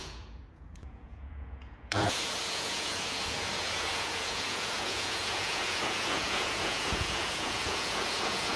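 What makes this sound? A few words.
pet dryer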